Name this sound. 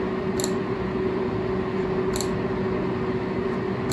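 computer mouse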